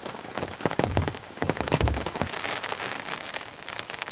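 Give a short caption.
Heavy rain falling steadily on a tarp and rain jacket, with many sharp knocks and taps among it as stones are picked up and set down to build a fire pit.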